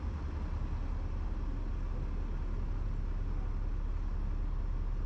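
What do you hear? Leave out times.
City street traffic: a tram and double-decker buses running past close by, with a steady low engine rumble throughout.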